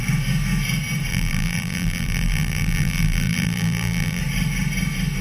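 Wilesco toy steam engine running steadily, its flywheel spinning, with a fast, even beat.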